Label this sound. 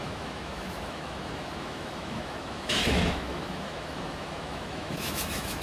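skin scraping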